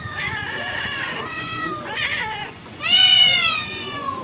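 A hungry stray cat meowing over and over, asking for food: several drawn-out meows, the loudest and longest about three seconds in, falling in pitch at its end. A brief low thump comes at the very start.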